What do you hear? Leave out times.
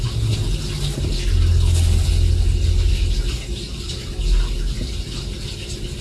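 Fire burning in a bowl with an irregular rushing noise, mixed with rustling and small clicks of handling around a foil tray.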